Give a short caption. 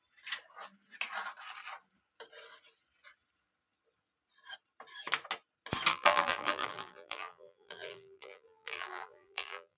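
A metal spoon scraping and clattering around a metal kadai as a thick brain-and-egg scramble (bheja khagina) is stirred.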